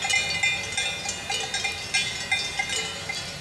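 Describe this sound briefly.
Swiss cowbells on grazing cows clanking at irregular moments, several bells at different pitches ringing over one another in a continuous jangle.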